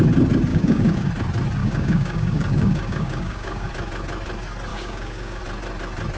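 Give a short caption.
Car engine idling steadily, heard from inside the stopped vehicle.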